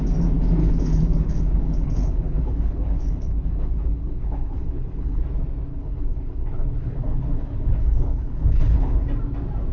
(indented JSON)
{
  "title": "inside train munich - rosenheim",
  "description": "recorded june 6, 2008. - project: \"hasenbrot - a private sound diary\"",
  "latitude": "47.97",
  "longitude": "12.01",
  "altitude": "493",
  "timezone": "GMT+1"
}